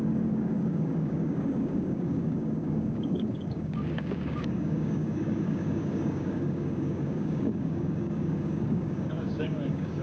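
Car engine and road noise heard from inside the cabin while driving, a steady low rumble. It dips and breaks briefly a little under halfway through.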